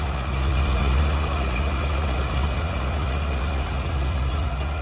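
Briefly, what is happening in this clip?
Heavy diesel engine of earthmoving machinery running steadily, its note swelling slightly now and then.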